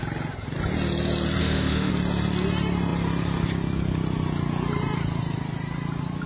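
An engine running steadily, its hum setting in about half a second in and holding even.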